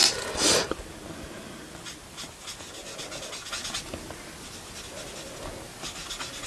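A sharp click near the start, then the felt nib of a Stampin' Blends alcohol marker rubbing faintly and unevenly on card as small areas are coloured in.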